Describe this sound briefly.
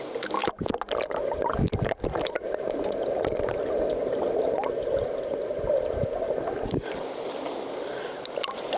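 Seawater gurgling and sloshing around a camera held at the surface and dipped under.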